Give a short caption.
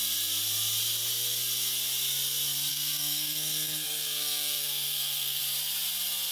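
Benelli Leoncino 500's parallel-twin engine running through a Mivv Oval slip-on exhaust, its pitch rising and falling several times.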